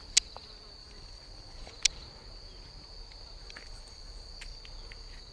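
Insects calling outdoors: a faint, steady high-pitched trill, with two sharp ticks, about half a second and a little after one and a half seconds in.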